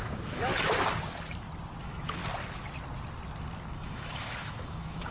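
Shoreline ambience: a steady low wind rumble on the microphone, with one short, faint cry about a second in.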